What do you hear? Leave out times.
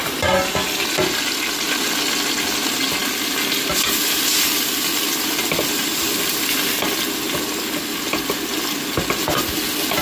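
Air fryer running with a steady fan hum while chicken thighs sizzle in the basket, and metal tongs click and scrape against the basket many times as the pieces are turned.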